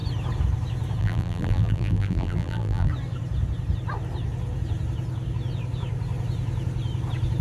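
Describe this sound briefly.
Young chickens peeping and clucking: a stream of short, high chirps that each fall in pitch, over a steady low hum.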